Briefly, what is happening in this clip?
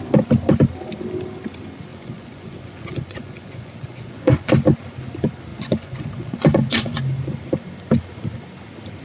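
Scattered snips and clicks, a few of them louder, as peeling leather is trimmed off the rim of a leather-wrapped steering wheel with a small hand cutting tool.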